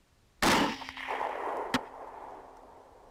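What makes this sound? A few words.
gunshot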